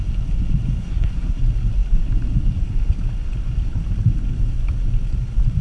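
Muffled underwater rumble of water moving against a GoPro camera's housing, with a few faint clicks.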